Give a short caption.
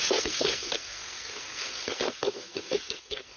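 Shredded cabbage, carrot and greens sizzling in oil in a hot wok as a metal spatula stirs them, with clicks and scrapes of the spatula on the pan.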